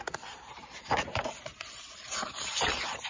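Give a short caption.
Irregular handling noises: scraping and rustling with a few short clicks and knocks, as objects and the recording phone are moved about at close range.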